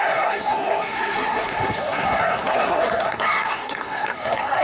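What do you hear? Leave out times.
Several voices shouting and calling over one another, with no clear words: players and sideline spectators at a rugby match during play.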